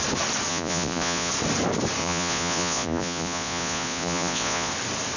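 Torrential thunderstorm rain pouring down, a steady rushing hiss with a few louder swells about a half, one and a half and two and a half seconds in.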